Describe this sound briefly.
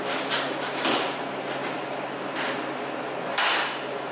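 Plastic parts at the front of a BMW E46's engine bay being handled and fitted by hand: scattered clicks and knocks.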